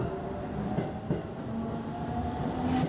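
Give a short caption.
JR Central 373 series electric multiple unit pulling out of the station: its motor whine rises in pitch as it gathers speed, and the wheels click over the rail joints.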